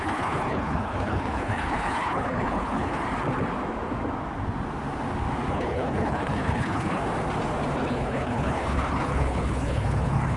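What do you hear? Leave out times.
Road traffic going by.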